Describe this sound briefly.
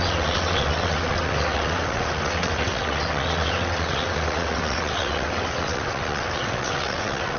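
Birds chirping, many short high calls scattered throughout, over a steady hiss of rain.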